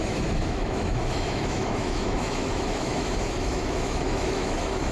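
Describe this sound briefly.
Interior of an MTR M-Train electric multiple unit accelerating away from a station.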